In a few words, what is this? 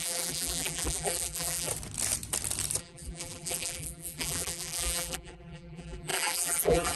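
plastic packaging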